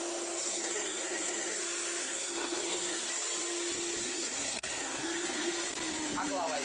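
ORPAT blender (mixer grinder) motor running at a steady, high pitch, then switched off and winding down with a falling pitch about six seconds in. A man's voice starts near the end.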